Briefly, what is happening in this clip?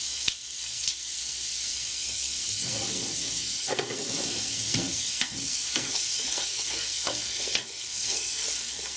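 Diced onion and cumin sizzling in hot oil in a metal pot while a spatula stirs them, scraping and clicking against the pot's bottom and sides many times. The onion is being cooked to soften it.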